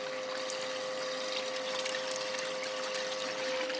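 Water running steadily through a small recirculating sluice box with Vortex Trap riffles, with a steady hum from its small electric water pump.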